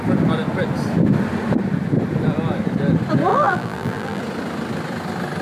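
The engine of an open-top vintage-style car idling with a steady low rumble, under indistinct voices, with two sharp knocks about a second and a half and one and a half seconds in.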